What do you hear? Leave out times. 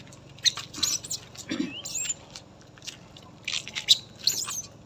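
Long-tailed macaques giving high-pitched squeaks and chirps, some gliding in pitch.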